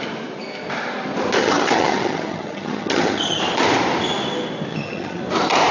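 Squash rally: sharp cracks of rackets striking the ball and the ball hitting the court walls, one every second or two, with short high squeaks of shoes on the wooden court floor.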